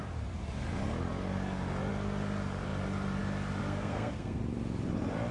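Can-Am ATV engine revving hard under load as it churns through a mud hole, with mud and water spraying off the tyres. The revs climb at the start, hold steady, then sag and waver about four and a half seconds in before picking up again near the end.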